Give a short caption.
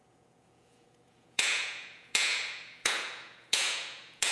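Hammer blows driving a hammer head onto a new replacement handle.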